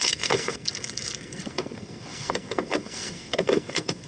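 Food containers and plastic wrapping being handled: rustling with a series of sharp clicks and taps, several in quick succession near the end.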